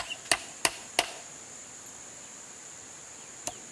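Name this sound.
hammer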